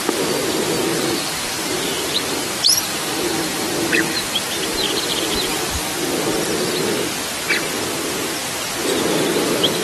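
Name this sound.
bird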